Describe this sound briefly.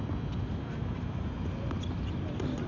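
Tennis ball impacts on racket strings and court.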